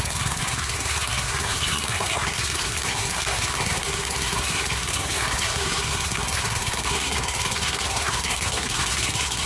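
Miniature diesel engine model running with a fast, even chugging as it drives a small water pump, with water trickling into a tank.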